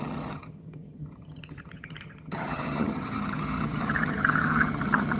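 Instant Dual Pod Plus coffee maker brewing espresso from a Nespresso capsule: after a near-silent moment, its pump sets in with a steady low hum about two and a half seconds in. Espresso spits and trickles into a glass cup around four and a half seconds in.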